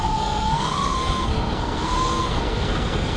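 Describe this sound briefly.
Sur-Ron electric dirt bike's motor whining as it accelerates hard.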